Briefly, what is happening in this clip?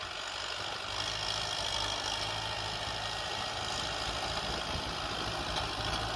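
Kubota M6040 tractor's four-cylinder diesel engine running steadily under load as it works the soil with its front blade.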